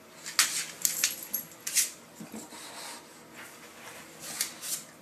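Bulldog sniffing at a hardwood floor in short noisy bursts: several about a second in, one at two seconds, and a couple more near the end.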